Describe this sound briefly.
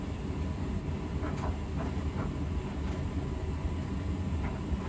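Steady low rumble of a moving vehicle, with a faint steady tone and scattered light clicks.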